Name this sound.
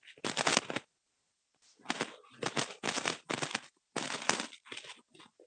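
rustling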